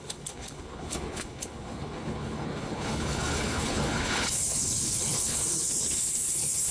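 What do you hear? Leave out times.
A few sharp clicks.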